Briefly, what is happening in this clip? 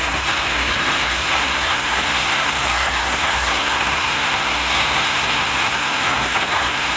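Saker 4-inch battery-powered mini chainsaw cutting through an oak log, its electric motor and chain running steadily under load in hardwood.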